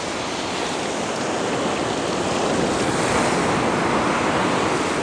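Small ocean waves breaking on a sandy beach; the rush of surf swells to its loudest a few seconds in.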